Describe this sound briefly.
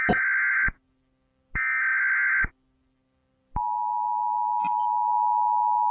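Emergency Alert System broadcast tones.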